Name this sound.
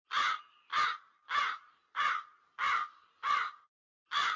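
call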